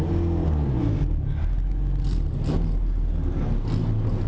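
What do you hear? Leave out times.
2013 Honda Civic Si HPD touring race car's four-cylinder engine heard from inside its stripped cabin, running at low revs with its pitch rising and falling repeatedly.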